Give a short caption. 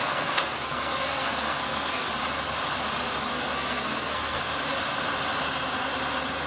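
Diesel engine of a JCB tracked hydraulic excavator running steadily under load as the arm digs and dumps soil.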